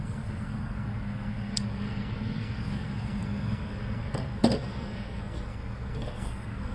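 Steady low mechanical hum from a running motor or engine, with one sharp knock about four and a half seconds in.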